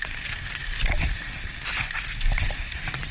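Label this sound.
skis on snow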